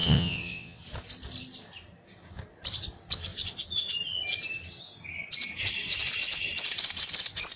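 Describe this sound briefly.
Male olive-backed sunbird singing loudly and persistently.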